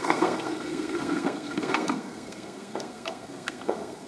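Water and potatoes simmering in an aluminium pressure cooker, with a few light metal clinks from the ladle and lid being handled.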